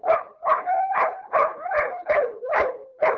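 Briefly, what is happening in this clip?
Puppy crying and barking out of loneliness: a wavering whining cry.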